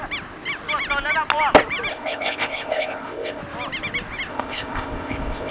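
Birds calling in a rapid series of short, arching cries, several overlapping, thickest between about a half and two and a half seconds in. A single sharp crack stands out about one and a half seconds in.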